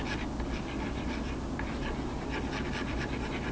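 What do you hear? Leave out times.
Plastic palette knife mixing heavy-body acrylic paint with glazing medium on a craft mat: faint, quick, irregular scrapes and taps of the blade stirring and smearing the wet paint.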